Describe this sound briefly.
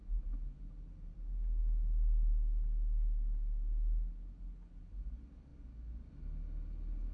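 Toyota Land Cruiser driving over soft sand dunes: the engine pulls under load with revs rising and falling, over a heavy low rumble.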